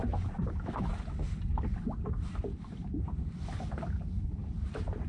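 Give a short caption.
Small waves lapping against an inflatable boat's tubes in irregular soft knocks and splashes, over a steady low rumble of wind on the microphone.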